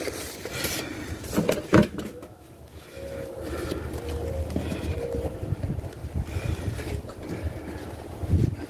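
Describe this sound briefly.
Indistinct voices mixed with irregular clicks and knocks from handling close to the microphone.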